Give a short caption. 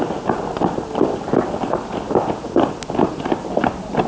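Footsteps of a group of children running on a road.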